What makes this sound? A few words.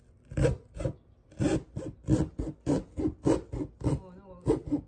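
knife cutting cardboard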